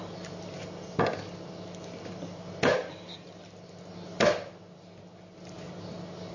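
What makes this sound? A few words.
water tap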